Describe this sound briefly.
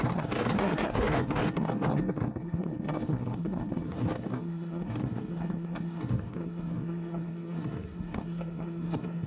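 Small motorboat's engine running steadily under way, with wind buffeting the microphone.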